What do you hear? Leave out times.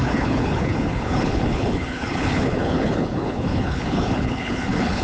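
Intermodal freight cars carrying trailers and double-stacked containers rolling past: a steady roll of steel wheels on rail, with thin high-pitched wheel squeal running through it.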